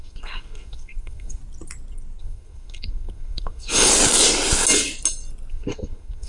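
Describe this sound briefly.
Close-up eating of pho.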